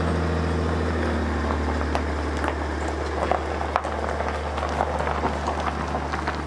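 A 2020 Chevy Silverado 1500's 3.0-litre Duramax inline-six turbodiesel runs with a steady low hum as the truck slowly tows a boat trailer. From about one and a half seconds in, tyres crackle and snap over dry leaves and twigs.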